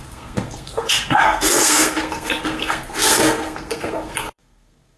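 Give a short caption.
Loud, wet slurping of thin noodles and soup, in several slurps.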